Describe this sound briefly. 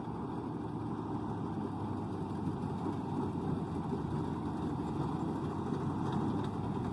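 Maxxi Corn Type G rice combine harvester running steadily as it cuts rice.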